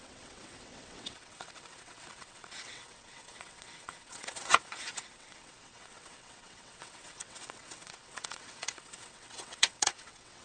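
Scattered light clicks and knocks of pallet-wood strips and a plastic glue bottle being handled on a workbench, with the sharpest knocks about four seconds in and a quick cluster near the end.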